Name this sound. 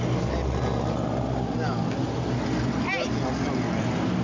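car engine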